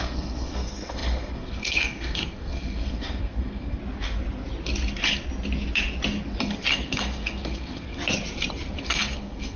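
Scattered faint clicks and taps as peeled boiled eggs are rolled and pressed by hand in pepper and salt on a stainless steel plate, egg and fingers knocking lightly against the metal.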